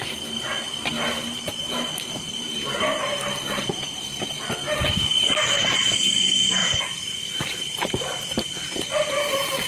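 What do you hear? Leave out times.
Footsteps crunching and rustling through grass and undergrowth, with many irregular steps and brushes against vegetation. A steady, high-pitched insect trill runs underneath without a break.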